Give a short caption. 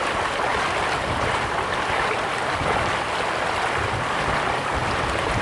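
The almost-frozen Bow River flowing, a steady, even rush of moving water.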